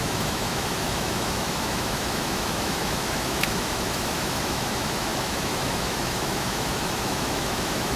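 A steady, even rushing hiss with no rhythm or change, and a single brief click about three seconds in.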